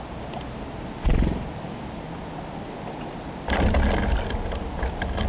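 Two sharp thumps about two and a half seconds apart on a wooden seed tray right by the microphone, followed by a few small ticks of seed: a small bird, a tufted titmouse, landing on and moving about the feeder.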